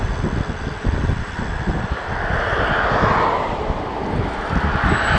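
Wind buffeting the microphone of a handlebar camera while cycling, with tyre and engine noise of two cars passing, each swelling and then fading, about three seconds in and again just after five seconds.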